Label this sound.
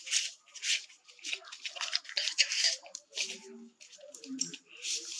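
paper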